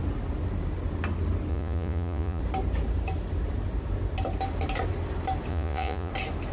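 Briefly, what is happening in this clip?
Metal cookware clinking: a lid and a spoon knocking against aluminium pots, in short ringing clinks.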